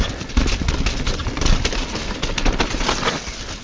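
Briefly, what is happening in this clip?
Electric mountain bike descending a dirt singletrack: tyre roar on the dirt with constant irregular rattling and clattering of the frame and drivetrain over roots and rocks, and a low rumble of wind on the microphone.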